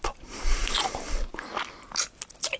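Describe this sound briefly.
Close-up eating sounds: a mouth biting, chewing and crunching food in an irregular run of wet, crunchy clicks.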